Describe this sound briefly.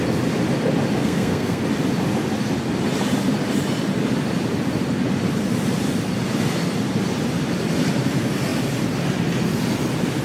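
Double-stack intermodal freight train rolling past: a steady rumble of steel wheels on rail, with clacking over rail joints and a few sharp clanks from the passing well cars.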